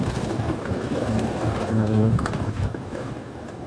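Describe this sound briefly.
A large flock of feral pigeons cooing, with a rustle of many wings as birds flap up and land around the feed.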